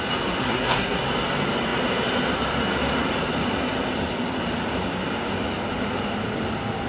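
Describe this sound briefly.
Koleje Mazowieckie EN71KM electric multiple unit pulling out of a station: a steady low hum with the rumble of wheels on the rails as the train draws away.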